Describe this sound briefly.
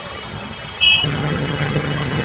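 A vehicle horn honks four quick short toots.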